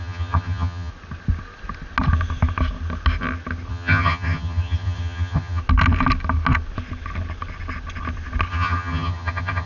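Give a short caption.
Irregular knocks and rubbing from a camera being handled and repositioned close to a wet street surface, in several clusters, over a steady faint hum.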